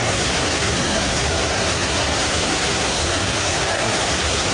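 Steady background din of a busy casino interior: an even wash of noise with faint, indistinct voices in it.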